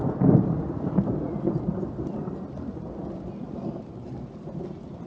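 A roll of thunder, loudest about half a second in and then rumbling away slowly.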